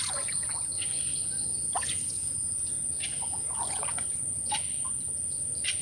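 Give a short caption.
Water dripping and splashing lightly off a wooden canoe paddle, with scattered small knocks and splashes as the canoe drifts on a still lake, over a steady thin high tone.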